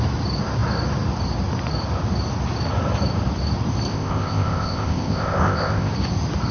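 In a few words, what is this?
cricket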